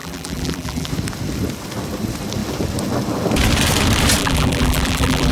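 Wind rumbling on the microphone with scattered raindrop ticks. About three and a half seconds in, it switches abruptly to heavy rain striking a vehicle's windshield and roof, heard from inside the vehicle as a dense, loud hiss of drops.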